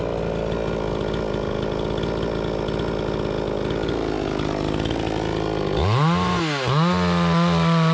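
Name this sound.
chainsaw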